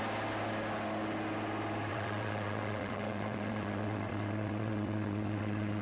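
Heavy engine running at a constant speed: a loud, unchanging low hum with a rush of wind and road noise over it, from vehicles on the move around a Claas combine harvester.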